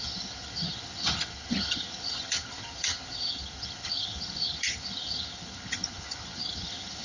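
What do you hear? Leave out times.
Husky biting and mouthing at a plastic hydrant-shaped garden sprinkler.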